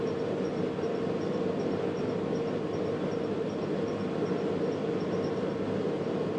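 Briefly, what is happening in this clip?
Steady whooshing of the HP 3562A dynamic signal analyzer's cooling fan as the instrument runs its power-up calibration.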